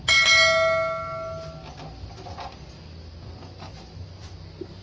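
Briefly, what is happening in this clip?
A few light clicks.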